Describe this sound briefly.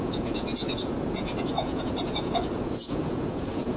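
Mechanical pencil lead scratching on drawing paper in short bursts of quick strokes.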